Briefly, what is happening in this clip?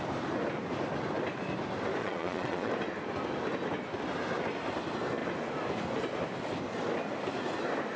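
Empty flatcars of a Norfolk Southern freight train rolling past at speed: a loud, steady rumble and clatter of steel wheels on the rails.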